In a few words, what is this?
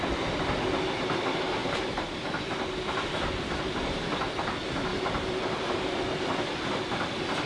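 freight train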